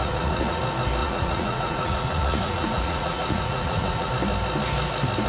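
Two electric diesel fuel lift pumps on a filter test stand running steadily, giving a continuous whirring hum as they circulate a diesel fuel and water mix through the filters, each pump primed after a brief burping of air.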